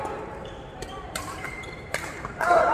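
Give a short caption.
Voices of badminton players talking.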